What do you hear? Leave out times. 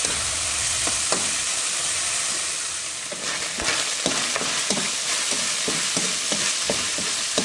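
Shredded jicama and carrot stir-frying in hot oil in a pan, sizzling steadily while a spatula scrapes and knocks against the pan.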